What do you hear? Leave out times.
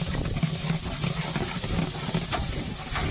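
A large batch of sliced onions sizzling in hot oil in a big aluminium pot, with a long iron spatula scraping and knocking against the pot as it stirs.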